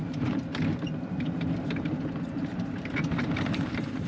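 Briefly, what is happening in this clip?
Golf cart driving along, a steady low rumble with clattering and rattling over it, likely the golf clubs jostling in their bag.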